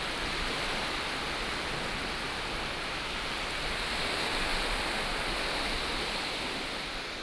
新月沙灣, Zhubei City - High tide time
Beach, Waves, High tide time, Binaural recordings, Sony PCM D100+ Soundman OKM II
21 September, ~10:00